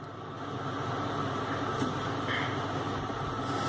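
Steady background noise, a low hum with hiss, that swells during the first second and then holds.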